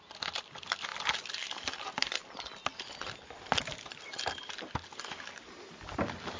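Someone walking through tall grass and weeds with the camera in hand: a dense, irregular run of rustles, clicks and knocks from trampled stalks and camera handling.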